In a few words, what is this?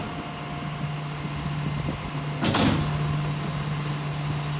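garbage truck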